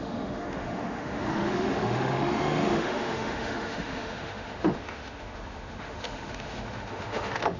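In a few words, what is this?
car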